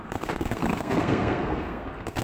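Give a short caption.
Professional fireworks display: aerial shells and other pyrotechnics go off in a dense, near-unbroken string of bangs.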